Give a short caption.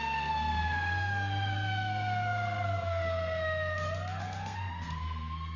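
2007 Spartan fire engine pulling away with its engine running.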